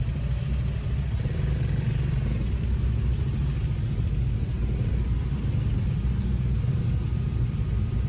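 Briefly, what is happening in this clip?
Steady low engine and road rumble heard inside a vehicle's cab as it moves in slow, congested traffic.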